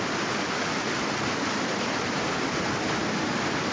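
Whitewater rapids rushing with a loud, steady hiss.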